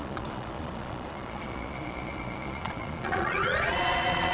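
A DJI Avata FPV drone's brushless motors spinning up about three seconds in, rising quickly in pitch and then holding a steady whine as they idle, armed before takeoff.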